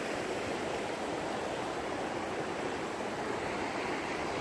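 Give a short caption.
Fast-flowing Niagara River rushing and breaking over a rocky shore.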